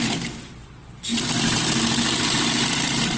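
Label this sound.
sewing machine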